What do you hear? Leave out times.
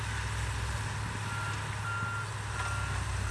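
Heavy diesel construction machinery running with a low, steady engine note.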